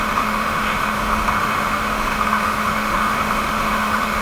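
A steady low hum with a constant even hiss and no distinct events.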